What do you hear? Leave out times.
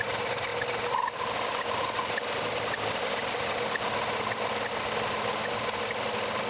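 Metal lathe running steadily while turning a small metal tube into a bushing spacer.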